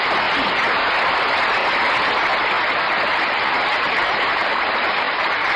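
Live studio audience applauding the stars' curtain call: dense, steady clapping at an even level, on an old radio broadcast recording.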